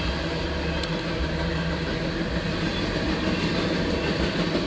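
Empty CSX coal train rolling past, heard from inside a car: a steady, unbroken rumble of wheels and hopper cars on the rails, with a faint steady tone running through it.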